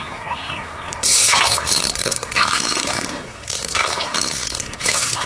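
Oar strokes in lake water from a small wooden rowboat: a swish and splash about once a second. A repeated high chirp is heard at first and stops about a second in.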